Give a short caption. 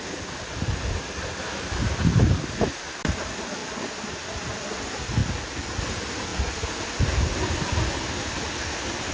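Steady rushing roar of Henrhyd Falls, a tall waterfall, heard close by, with irregular low rumbles and thumps underneath.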